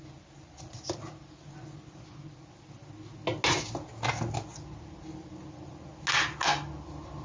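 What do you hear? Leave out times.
A few light knocks and clatters as a plastic tub of dried split peas is handled and set down on a stainless-steel tray.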